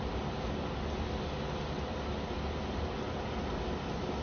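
Deteriorated refrigeration rack condenser running with a sprinkler spraying water over its coil, a steady rushing noise with a faint hum. The water spray is a stopgap to hold down discharge pressure on a condenser too far gone to cool properly.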